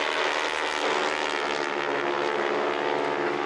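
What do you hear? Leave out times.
Engines of a four-plane formation flying a pass overhead: a steady, loud drone with many overtones that slowly shift in pitch.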